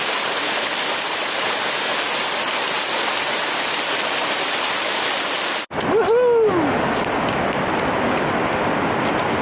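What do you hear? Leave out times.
A small stream running over rocks: a loud, steady rushing hiss.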